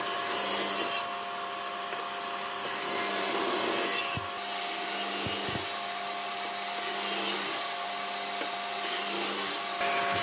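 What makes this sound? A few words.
power tool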